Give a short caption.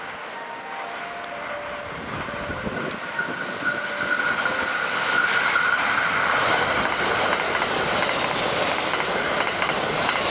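A JR West 681 series electric limited express train runs past at speed, its wheels clacking over the rail joints.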